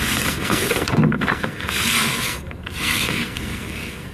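Notebook paper rustling in three or four swishes as the page is turned and the sheet moved.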